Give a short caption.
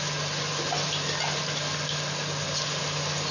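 Soaked basmati rice and its water dripping and sliding from a steel bowl into a pressure cooker of tomato masala, with scattered small clicks of grains and hands against the pot. A steady low hum runs underneath.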